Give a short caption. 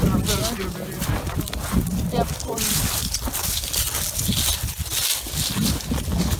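Footsteps crunching through dry grass and sagebrush at an irregular pace, with brush rustling against clothing. A low rumble sits on the phone's microphone throughout.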